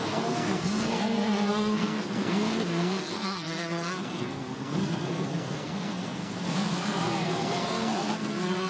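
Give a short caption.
Motocross bike engines racing past, revving up and down with the gear changes. After two brief breaks, a row of 65 cc two-stroke minicross bikes holds at steady high revs on the starting gate.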